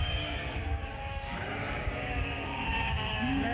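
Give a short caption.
A flock of sheep bleating, many overlapping calls one after another with no let-up, over a low rumble.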